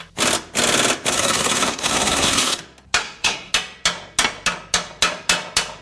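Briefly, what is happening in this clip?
Half-inch air impact gun hammering on rusted 14 mm exhaust flange nuts to break them loose.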